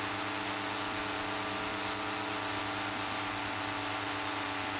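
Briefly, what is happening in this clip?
Paramotor engine running steadily in flight.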